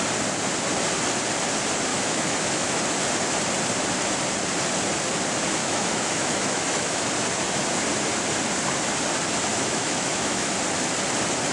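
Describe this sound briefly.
Waterfall pouring into its plunge pool: a loud, steady rush of churning white water.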